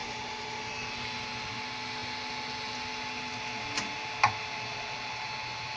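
3D printer resuming its print: the steady whir of its cooling fans, with a faint low hum from the stepper motors that shifts in pitch as the print head moves. Two sharp clicks about three and a half seconds in, half a second apart.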